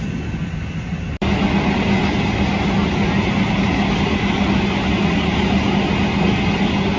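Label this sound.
fire engine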